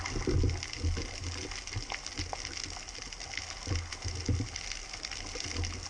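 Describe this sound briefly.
Underwater sound through a camera's waterproof housing: water rushing and gurgling, with irregular low thumps and a few clicks.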